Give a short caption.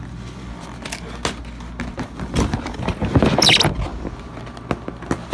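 Hands and a knife working at a cardboard toy box to free what is packed inside.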